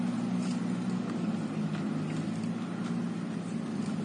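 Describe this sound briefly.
A steady, low engine drone, with a few faint clicks over it.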